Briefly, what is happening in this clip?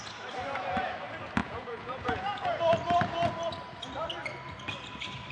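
A basketball bouncing on a hardwood gym court, with players' voices calling out across the court.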